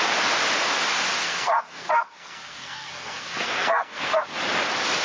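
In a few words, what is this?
dog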